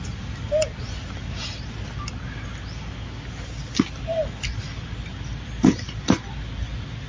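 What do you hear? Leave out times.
A few sharp clicks and crackles as a baby macaque handles and picks at a dry fruit stalk on dry leaf litter, with two short faint chirps over a quiet outdoor background.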